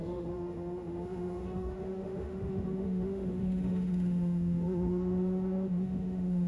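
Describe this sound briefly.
Benelli 600i's inline-four engine through an Ixil aftermarket exhaust, revving up in long pulls and dropping back as the throttle closes or it shifts, again and again.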